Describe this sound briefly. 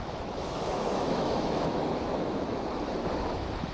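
Sea surf washing on the shore, with wind buffeting the microphone.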